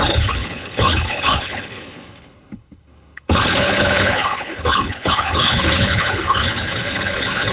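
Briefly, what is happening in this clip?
Small electric motor of a toy LEGO car whirring in four separate runs.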